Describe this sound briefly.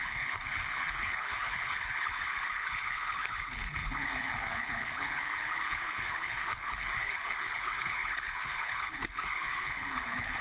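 Onboard sound of a radio-controlled speedboat under way: a loud, steady rush of water and wind over the hull, with a motor whine that rises and falls in pitch as the throttle changes.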